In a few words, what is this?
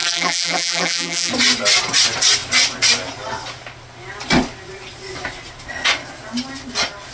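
spray bottle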